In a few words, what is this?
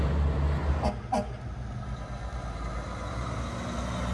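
truck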